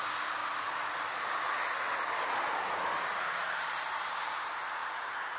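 Airbus A380 airliner touching down and rolling out on a wet runway: a steady rushing noise of its jet engines and tyre spray, with no distinct tone or sudden knocks.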